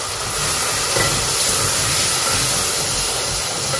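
Onion-and-spice masala frying in oil in a stainless steel pot, sizzling with a steady hiss as a little water added to the hot pan steams off. A wooden spatula stirs it near the end.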